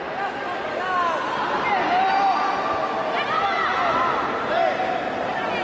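Spectators shouting and calling out over one another in many short yells, above a steady hubbub of crowd voices.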